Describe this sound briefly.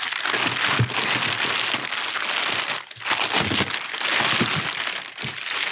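Clear plastic wrapping film crinkling loudly as hands pull it back off a battery module.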